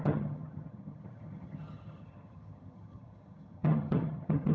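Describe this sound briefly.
Aerial firework shells bursting.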